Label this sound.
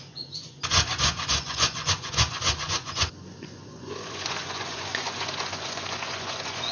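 grater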